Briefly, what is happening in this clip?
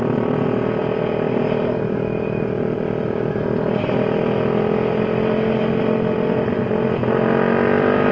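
Motorcycle engine running under way.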